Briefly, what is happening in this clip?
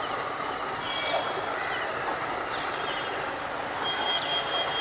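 Steady engine hum of an ALCO WDP3A diesel locomotive standing at a platform.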